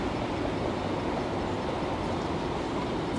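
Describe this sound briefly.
A tram standing at a stop, running with a steady hum.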